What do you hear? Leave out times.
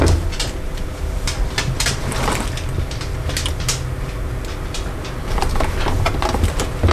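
Laundry being handled and dropped into the tub of a top-loading washing machine: soft rustling of cloth and light knocks.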